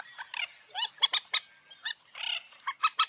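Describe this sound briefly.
Moorhen calling.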